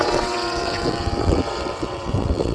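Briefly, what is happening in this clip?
Radio-controlled model airplane's motor and propeller buzzing steadily in flight, the pitch bending up and down as it passes and turns overhead, with wind buffeting the microphone.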